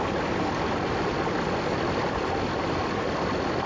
SBG, Les Llobateres - Monte
Ambiente en el monte, en lo alto de la riera de Les Llobateres.